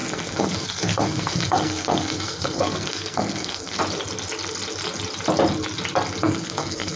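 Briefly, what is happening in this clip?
Chopped garlic, green chillies and a dried red chilli sizzling in hot oil in a pan, with repeated short scrapes and taps of a spatula stirring them.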